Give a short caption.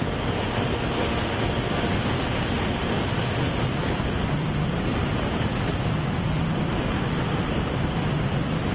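Steady, loud rush of wind over the microphone of a camera carried aloft by a flying RC plane.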